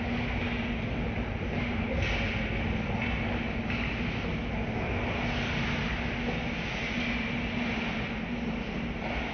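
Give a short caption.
Ice hockey play on an indoor rink: skates scraping and carving on the ice, with a few sharp stick or puck clacks.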